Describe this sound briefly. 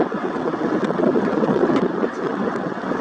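A huge flock of snow geese calling all at once as the birds take off and fly.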